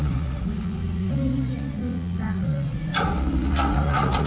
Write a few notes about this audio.
BuckyMedia, performance by Farmers Manual, Berlin, Alexanderplatz, tuned city, 03.07.2008, 16:45, people moving the bucky ball all over the place. wireless contact microphones transmit the vibrations, a dj remixes simultaneously with various soundtracks, Buckymedia is a work conceived by Farmers Manual as 80-sided, 5m diameter bucky balls, in reference to the architect and visionary Richard Buckminster Fuller. By moving these structures, the viewers can navigate through different interpretations of real and virtual spaces and time. Metaphorically speaking the big balls represent the globe, the net, and the circular communication of the web. As physical object they are a space within a space, it is an offer of a different type of architecture, one that is circular, expendable and infinite. Their meaning is created in the moment when a viewer is interacting with them - walking into and through them, standing within them, watching or even touching them.